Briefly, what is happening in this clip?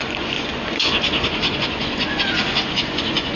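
Long-coat Chihuahua panting quickly and steadily.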